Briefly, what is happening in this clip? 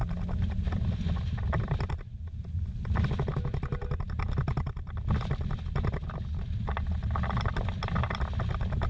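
Vehicle driving fast over a rough dirt road, heard from inside the cabin: a loud, steady low rumble from the tyres and running gear, with frequent irregular knocks and rattles as it jolts over the bumps.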